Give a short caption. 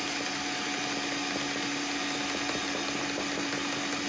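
Electric stand mixer running steadily, its motor giving a constant whirring hum.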